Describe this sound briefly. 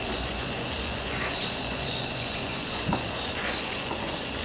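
Steady high-pitched chirring of insects, crickets by the sound of it.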